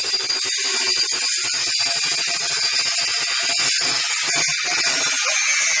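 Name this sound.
angle grinder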